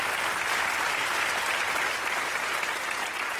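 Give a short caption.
Small seated audience applauding.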